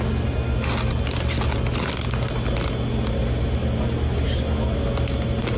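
Plastic snack bag crinkling as it is taken off a shelf and handled: a few crinkles about half a second in, a louder crackle around two seconds in, and more near the end, over a steady low hum.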